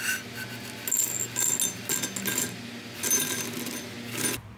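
Toasted bread cubes tumbling from a nonstick pan into a ceramic bowl: a light clattering with ringing clinks, in three bursts.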